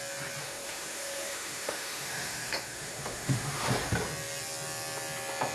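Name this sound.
dog clipper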